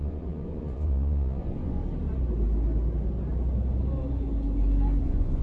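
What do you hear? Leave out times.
Cabin sound of a 2006 New Flyer D40LF diesel city bus under way.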